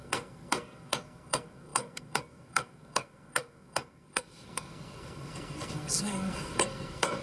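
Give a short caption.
A hammer striking the top of a 12 mm steel threaded bar, driving it down through a wooden bowsprit to push out the bent king bolt.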